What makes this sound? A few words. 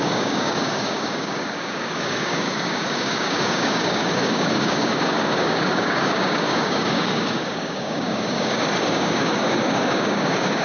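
ocean waves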